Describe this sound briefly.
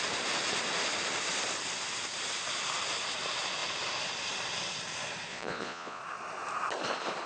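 A 250-gram consumer firework cake, Shotgun Fireworks' "Camaro", firing.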